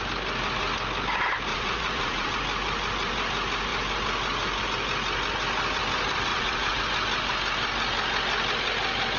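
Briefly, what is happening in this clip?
Tow truck running steadily at close range.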